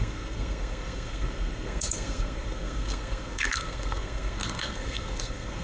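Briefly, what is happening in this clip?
A few scattered light clicks and taps of small makeup items being handled on a table.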